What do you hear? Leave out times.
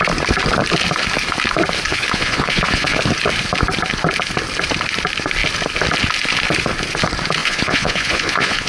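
Scott Aspect 35 hardtail mountain bike ridden fast down a dirt singletrack: tyres crunching over soil, roots and stones with constant rattling of chain and frame. A steady crackling rush full of small clicks, louder in stretches.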